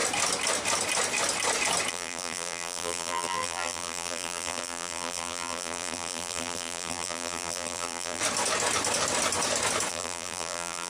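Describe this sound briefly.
A running 1906 Western Clock Company pin-lever alarm clock movement ticking rapidly and steadily. A few short knocks.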